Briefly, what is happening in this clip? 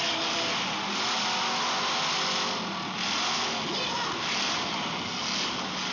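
Several V8 demolition-derby cars running and revving together, engine pitch rising and falling as they push against each other; very loud and continuous.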